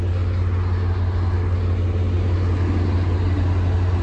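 Caltrain passenger train passing close by: a steady, loud low diesel drone from the locomotive over the rolling noise of the bilevel cars on the rails.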